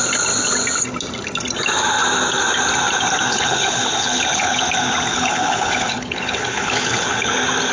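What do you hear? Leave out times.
Steady trickling, dripping water.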